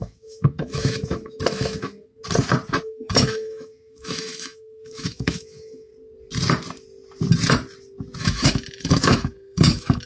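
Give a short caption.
Kitchen knife chopping onion on a plastic cutting board.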